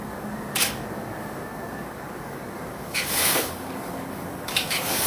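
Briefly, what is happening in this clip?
Handling noise from a handheld camera.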